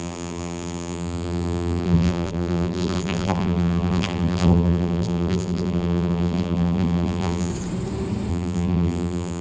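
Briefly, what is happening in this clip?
A garbage truck's rear-loader compactor runs.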